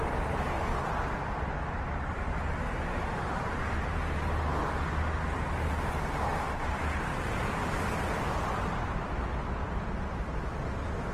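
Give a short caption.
Busy highway traffic.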